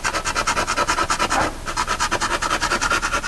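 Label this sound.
charcoal pencil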